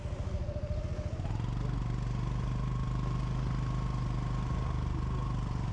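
Motorcycle engine running with the microphone riding on it. Its pitch rises about a second in as it picks up speed, then holds steady.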